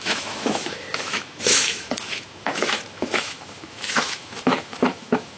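A spoon being worked through thick cake batter in a plastic mixing bowl, with scattered light clicks and scrapes against the bowl and one sharp click about two seconds in.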